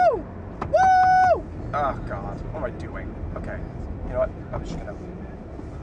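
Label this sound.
man singing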